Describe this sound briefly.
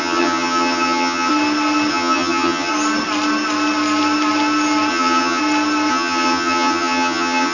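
Electric meat grinder's motor running steadily as it grinds horseradish root through its finest plate, with a steady whine.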